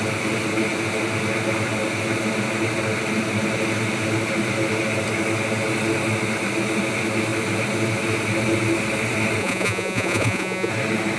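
A steady mechanical whir with a hiss, like a small fan or blower running; the hiss fades out near the end.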